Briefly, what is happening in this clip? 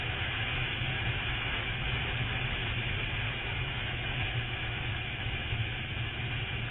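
Motorcycle engine running steadily at road speed, with wind and road noise on the camera microphone.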